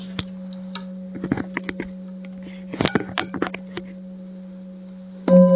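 A few light clicks and knocks of handling over a faint steady low tone, then near the end a metal singing bowl is struck with a padded mallet and rings out with a low tone and several higher overtones.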